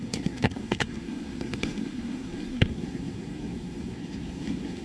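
Car engine idling steadily, heard from inside the car. A quick run of sharp clicks comes in the first second, and a single click near three seconds in.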